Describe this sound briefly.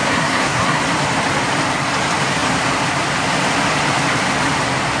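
Steady rain falling, an even hiss that holds without let-up.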